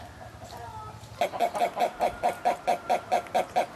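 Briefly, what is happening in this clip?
Domestic hen cackling.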